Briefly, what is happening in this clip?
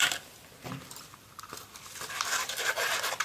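Old book-page paper rustling and crinkling in irregular bursts as the petals are handled and glued together, with a few sharp clicks and taps in between.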